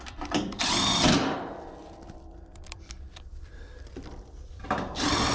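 Cordless power driver spinning sheet-metal screws on the top panel of a heat pump's outdoor unit cabinet: two short whirring runs about four seconds apart, with small clicks of handling between them.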